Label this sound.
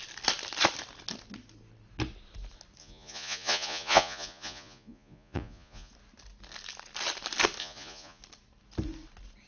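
card pack wrapper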